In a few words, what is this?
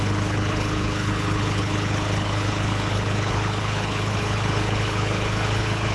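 lawn mower engine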